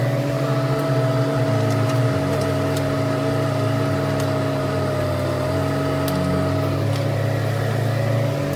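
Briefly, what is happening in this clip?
Bobcat E10 mini excavator's diesel engine and hydraulics running steadily while it digs.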